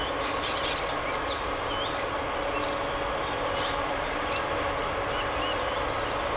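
Distant CSR-class diesel freight locomotives running, a steady drone with a few held tones, while small birds chirp over it.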